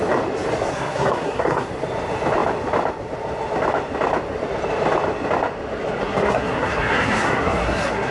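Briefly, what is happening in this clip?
A Long Island Rail Road diesel push-pull train passes close by: EMD DM30AC locomotives with Kawasaki C3 bilevel coaches. It makes a steady rumble, and its wheels clack irregularly over the rail joints. An M7 electric multiple-unit train runs on a farther track at the same time.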